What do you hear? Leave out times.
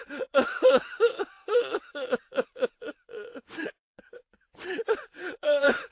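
A dubbed-in clip of a person's voice making short, rapid syllables with swooping pitch.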